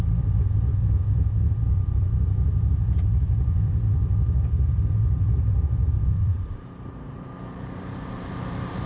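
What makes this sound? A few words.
car engine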